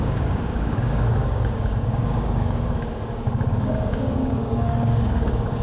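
Low, uneven rumble of running motor-vehicle engines.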